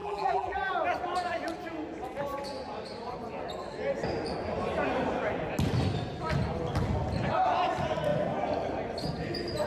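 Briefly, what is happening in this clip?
Indoor volleyball play on a gym court: sharp smacks of the ball being hit and striking the floor.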